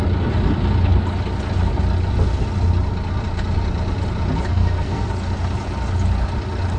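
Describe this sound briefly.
Sailboat's engine running steadily at very low RPM, kept slow because it stalls at higher revs after a propeller problem, with a low, even rumble.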